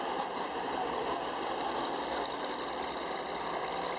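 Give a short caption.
Northwest Model 6 crawler shovel's Murphy diesel engine running steadily with a rapid clatter, along with the machine's gearing, as the shovel swings its raised dipper round and back to dig.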